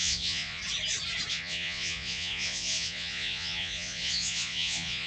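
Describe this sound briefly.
A flock of aviary birds chirping and chattering continuously.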